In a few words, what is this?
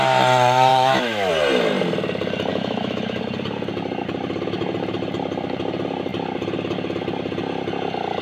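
chainsaw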